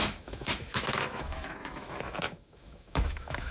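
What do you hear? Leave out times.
A run of sharp clicks and knocks.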